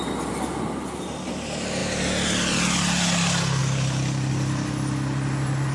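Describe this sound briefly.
Heavy Scania diesel truck engines running as the trucks work and move off with loaded trailers.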